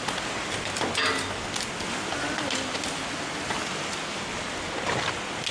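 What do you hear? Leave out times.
Scattered light clicks and knocks of fishing gear being handled on a metal grating deck, over a steady background rush.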